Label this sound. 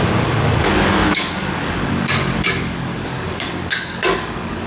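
wok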